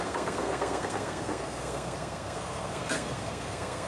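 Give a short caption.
Ballast train approaching slowly along the track, a steady rumble of engine and wheels.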